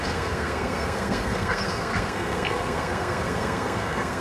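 Steady outdoor city ambience: a low, even hum of distant traffic and people in an open square, with a few faint clicks a second or two in.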